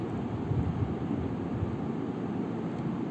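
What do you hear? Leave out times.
Steady background noise, an even hiss with a low rumble, with no distinct event.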